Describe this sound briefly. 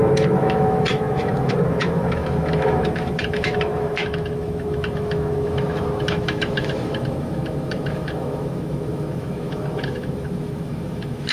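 Clicks and light clatter of small aluminium machine parts and a screwdriver being handled during assembly of a mini milling machine kit, with a helicopter flying over in the background.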